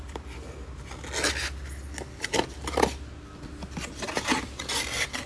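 Cardboard product box being handled and opened by hand: irregular rubbing and scraping, with a few sharper scrapes around the middle.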